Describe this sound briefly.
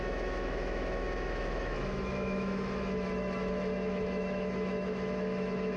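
John Deere 2038R compact tractor's diesel engine running steadily under load while pulling a chain harrow across pasture.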